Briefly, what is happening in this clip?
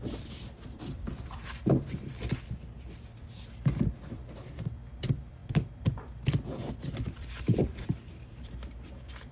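A tarot deck being shuffled by hand: irregular card flicks and taps with a few soft knocks.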